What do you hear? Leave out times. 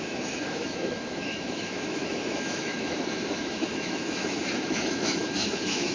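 BNSF freight cars (covered hoppers and boxcars) rolling past at close range: a steady rumble of steel wheels on rail, with wheels clacking over rail joints and a faint steady high-pitched squeal.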